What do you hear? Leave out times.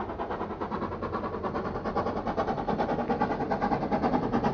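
Queensland Rail BB18¼ class steam locomotive 1079 working toward the camera: a rapid, regular beat of exhaust chuffs growing steadily louder as it approaches.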